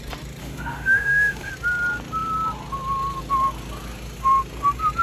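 A man whistling a wandering tune, held notes stepping up and down with a few short quick notes toward the end, over a steady low rumble.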